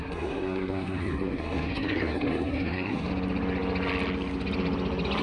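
A steady engine drone with a fast low throb and several held tones.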